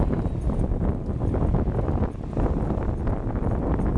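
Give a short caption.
Wind rumbling on a moving microphone.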